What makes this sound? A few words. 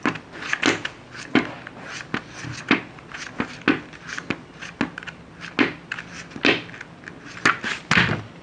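book pages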